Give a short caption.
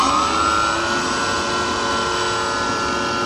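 Model airplane's motor and propeller whining in flight.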